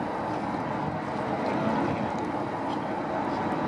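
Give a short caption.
A boat's engine running steadily, a low even drone with no sudden breaks.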